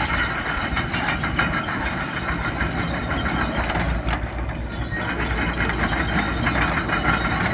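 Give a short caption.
Tracked excavator travelling over packed dirt: its steel tracks clank and squeak steadily over the low, even run of the diesel engine.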